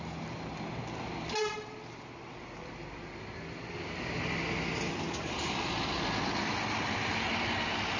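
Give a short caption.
Coach diesel engines running.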